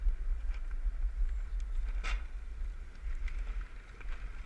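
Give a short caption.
Wind buffeting the microphone of a land-sailing cart running fast over hard beach sand.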